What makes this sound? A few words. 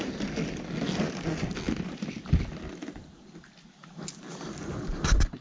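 footsteps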